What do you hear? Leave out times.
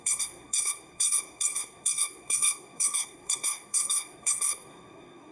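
Cow-shaped squeaky toy squeezed by hand over and over.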